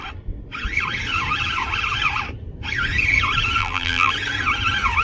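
A dense chorus of many birds chirping and squeaking at once, breaking off briefly twice.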